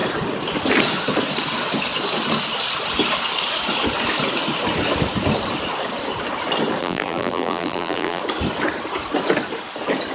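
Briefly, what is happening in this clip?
Kayak moving through a field of broken-up, needle-like spring lake ice: a continuous crackling and tinkling of ice fragments against the boat, with a few louder knocks.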